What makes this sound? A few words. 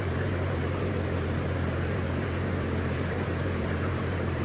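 machine hum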